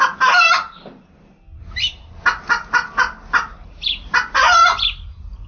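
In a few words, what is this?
chicken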